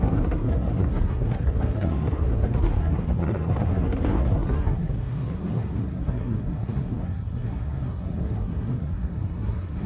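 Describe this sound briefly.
Wind buffeting the microphone of a camera mounted on the outside of a moving Subaru XV, with a steady low rumble of tyres rolling over a loose dirt track.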